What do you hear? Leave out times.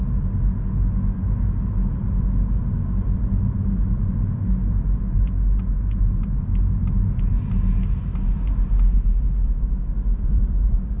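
Car driving on a rain-wet road: a steady low rumble of engine and tyre noise.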